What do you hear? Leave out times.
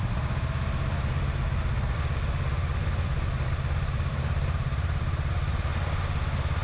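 Honda CB500X motorcycle's parallel-twin engine running steadily under way, a continuous low rumble.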